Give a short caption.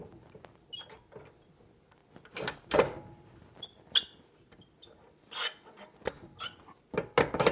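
Irregular metallic clicks, clinks and knocks as the tailstock of a small wood lathe is handled and adjusted by hand.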